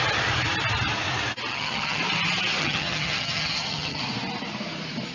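Toy electric trains running on a layout's metal track: a steady rumbling rattle of wheels and motors, which cuts out for an instant about one and a half seconds in.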